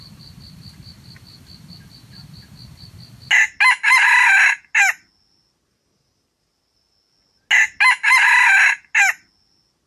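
Red junglefowl rooster crowing twice, about four seconds apart, each crow a short, clipped call of a few quick notes with a longer middle note. Before the first crow, a faint insect trill pulses about five times a second.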